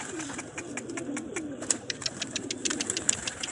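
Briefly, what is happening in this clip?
Domestic pigeons cooing, a series of low rolling coos one after another.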